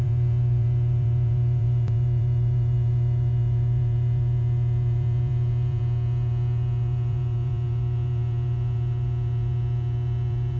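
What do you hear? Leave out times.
A steady low hum with a fainter cluster of higher steady tones above it, unchanging throughout.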